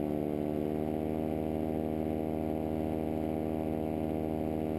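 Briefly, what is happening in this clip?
Powered paraglider trike engine running steadily in flight.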